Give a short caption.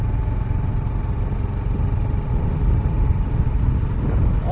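Motorcycle riding along a road.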